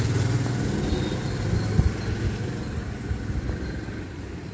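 A motor vehicle's engine running with a steady low hum, slowly growing fainter.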